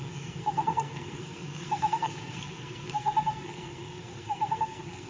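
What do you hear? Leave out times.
An animal's repeated call.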